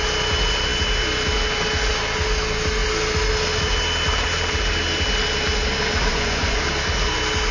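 Electric hand mixer running at a steady speed, its twin beaters whipping eggs to a froth: a constant motor whir with a steady whine over it.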